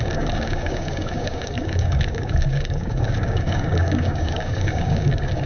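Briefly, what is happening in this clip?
Steady, muffled underwater rumble heard through a waterproof camera housing, with a faint crackle of ticks over it.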